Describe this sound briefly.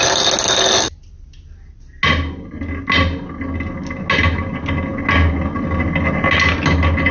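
Glass marbles rolling down HABA wooden slope tracks with wavy grooves, rumbling on the wood and clicking against the curves and each other.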